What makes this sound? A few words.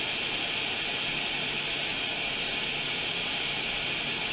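hiss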